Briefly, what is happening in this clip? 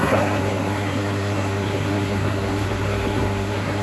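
Steady low electrical hum with hiss, from a fan or appliance in the room.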